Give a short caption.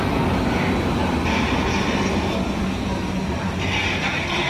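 Strong, steady rushing wind from a hurricane simulator's blowers, with the simulated wind at about 53 to 79 mph.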